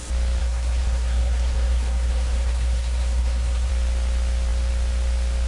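Steady low electrical hum with a faint thin tone above it, and no other sound. Right at the end, a sudden loud rush of noise cuts in.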